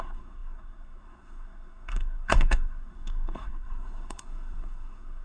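Computer keyboard being typed on in short, irregular bursts: scattered key clicks with pauses between them, the loudest about two and a half seconds in.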